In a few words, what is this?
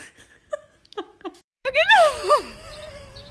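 cat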